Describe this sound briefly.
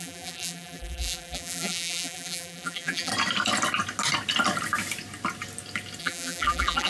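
Paintbrush being rinsed in a jar of water.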